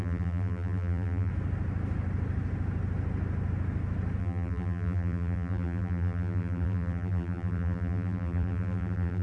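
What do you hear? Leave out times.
Panasonic top-loading washing machine on its spin cycle, the tub turning fast: a steady, even motor hum with a strong low tone.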